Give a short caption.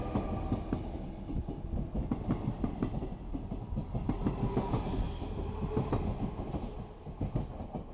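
Z5600 and Z20900 double-deck Transilien electric multiple units pulling out and passing close by, the wheels clacking on the rails in a rapid irregular series over steady tones.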